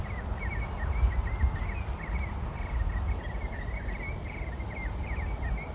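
A small bird twittering in a quick run of high chirps, over a steady low rumble.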